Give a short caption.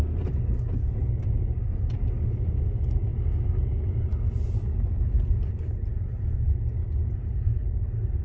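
Fiat 500L driving, with steady road and engine rumble heard inside the cabin.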